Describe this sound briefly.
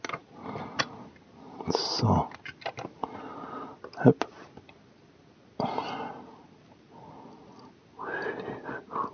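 Small screwdriver and plastic model-kit parts being handled while screws are driven into a dashboard assembly.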